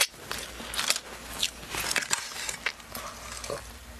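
Close-miked chewing and wet mouth clicks of a person eating pizza, over a low steady hum. Near the end come sips and swallows from a glass.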